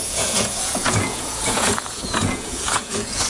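Small vertical steam engine (4-inch bore, 6-inch stroke) running on compressed air rather than steam, its exhaust puffing and hissing in a steady rhythm.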